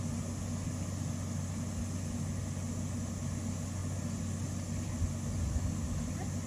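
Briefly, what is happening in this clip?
Steady low machine hum, like an engine or motor running without change.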